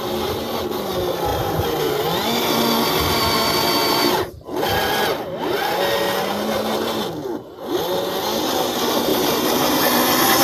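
Electric drive motor and gearbox of a radio-controlled dump truck whining as it drives, the pitch rising and falling with the throttle. It stops briefly three times.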